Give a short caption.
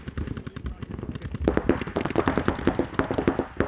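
Paintball markers firing in rapid strings, several at once, in a dense crackle of shots.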